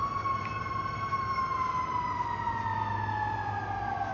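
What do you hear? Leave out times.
Several emergency sirens, most likely fire engines answering the blaze, wailing slowly up and down and overlapping one another, over a steady low rumble.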